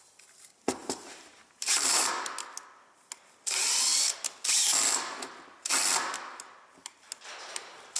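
Cordless drill-driver running in five short bursts with pauses between, driving screws through a wooden corner block into a plywood box's corner post. The screwdriver bit is the wrong size for the screws.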